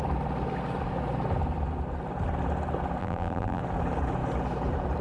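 A small boat's motor running steadily under way, a constant whine over a low drone.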